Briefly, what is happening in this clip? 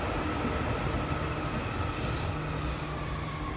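Yokohama Municipal Subway Green Line linear-motor train pulling into the station: wheels rumbling on the rails, with a steady whine from the drive.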